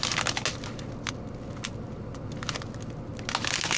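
Small plastic bags of diamond painting drills crinkling as they are handled, in scattered light crackles that thin out in the middle and grow denser near the end.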